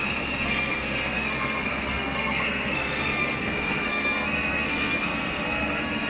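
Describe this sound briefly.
A Mitsubishi Colt L300 pickup's engine running hard and steady as it labours through deep mud, wheels turning in the muck while people push, with voices mixed in.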